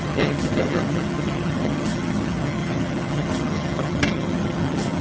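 A steady mechanical hum, like kitchen ventilation, runs throughout. Over it come a few short clicks and scrapes of a wooden spoon against a stainless-steel pot as onions and tomato are stirred.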